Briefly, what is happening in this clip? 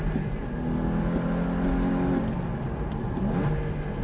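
Porsche sports car engine heard from inside the cabin, revving up through the gears and dropping back again and again as the car shifts, brakes and accelerates between corners on a race track.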